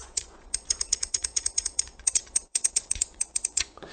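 Side buttons of an XPG Slingshot gaming mouse clicked over and over, a fast run of sharp, crisp clicks broken by short pauses.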